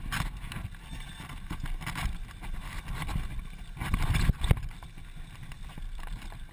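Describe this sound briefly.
Mountain bike riding down a rough, dry dirt trail: wind buffeting the microphone with a low rumble, and the bike rattling and knocking over rocks and bumps.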